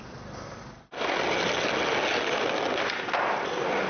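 Skateboard wheels rolling over rough pavement, a loud, steady rolling noise that starts abruptly about a second in after a brief dropout, with a sharp clack about three seconds in.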